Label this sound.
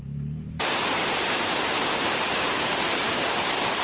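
creek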